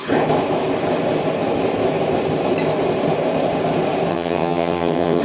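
Gas forge burner catching about a third of a second in after being lit with a handheld torch, then running with a steady, even rush of burning gas.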